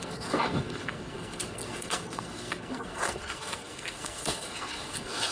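Comic books in clear plastic bags being handled and slid across a cutting mat: soft rustling of the plastic sleeves with a handful of sharp ticks and taps.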